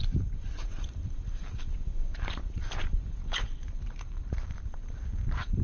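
Footsteps of a person in flip-flops walking on grass, with scattered light clicks and taps, a sharper click about halfway through, over a low rumble.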